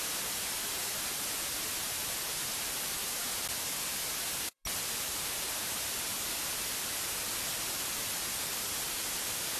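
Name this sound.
static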